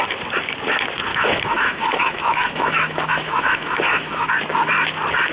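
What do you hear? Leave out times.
Cocker spaniel panting in quick, rhythmic breaths while straining on its leash.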